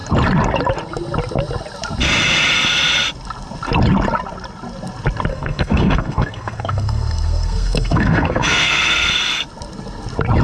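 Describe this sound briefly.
Scuba diver breathing through a regulator underwater.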